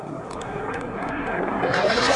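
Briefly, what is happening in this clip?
Airstrike explosion.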